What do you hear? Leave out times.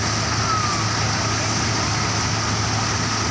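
A tractor-driven grain thresher running steadily off the tractor's PTO shaft, with the tractor's diesel engine humming underneath at a constant speed.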